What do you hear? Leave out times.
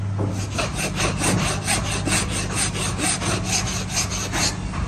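Rapid rasping strokes of a file worked over a steel sword blade, over a steady low hum, with a few sharper knocks.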